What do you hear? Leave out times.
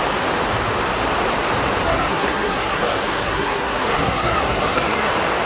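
Heavy downpour: rain pouring onto wet paving and running off roof edges, a dense, steady hiss that holds at one level throughout.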